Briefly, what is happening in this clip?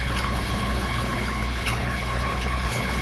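Diesel engine of heavy earthmoving machinery running steadily under load.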